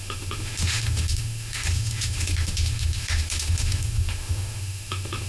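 Computer keyboard typing: irregular, faint keystrokes while code is being edited, over a steady low hum.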